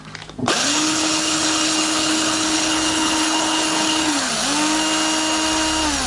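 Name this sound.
electric screwdriver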